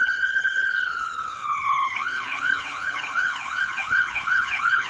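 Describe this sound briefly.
Emergency vehicle siren in a slow rising and falling wail that grows louder.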